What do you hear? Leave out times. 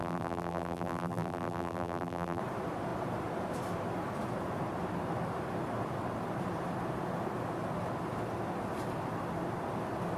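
Steady cabin noise of a Boeing 777-300ER airliner in flight, the even rush and rumble of its engines and the airflow, with a few faint clicks.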